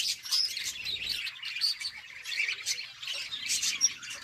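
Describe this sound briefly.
A flock of budgerigars chattering and warbling without pause, a dense stream of quick chirps with short rising whistled notes mixed in.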